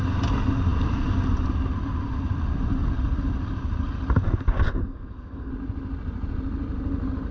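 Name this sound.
quad bike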